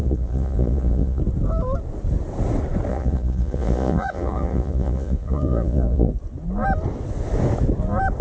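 Geese honking, a flock calling in many short, overlapping honks, over a steady low rumble.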